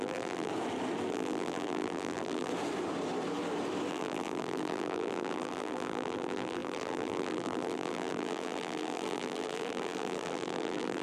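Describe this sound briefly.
Several non-winged sprint cars' V8 engines running hard together on track, one continuous loud mechanical sound with no break.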